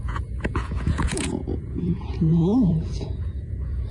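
Close handling noise of a hand and cat fur rubbing against the phone's microphone, with a sharp rustling clatter about a second in. A little past halfway comes a brief low vocal sound that rises and then falls in pitch.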